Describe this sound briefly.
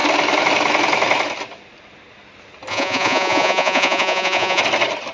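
Electric household sewing machine stitching through a gathered elastic waistband. It runs in two spells.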